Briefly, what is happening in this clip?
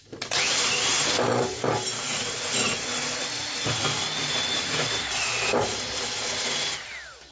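Power tool spinning a wire brush against the steel mower deck, scouring off rust and grime. It runs in three long stretches with brief pauses between them, with a steady high whine and a couple of sharp knocks in the last stretch.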